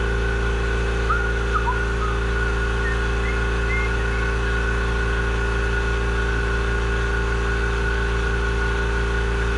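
Steady, unchanging drone of running shop machinery, with a couple of small clicks about one and one and a half seconds in.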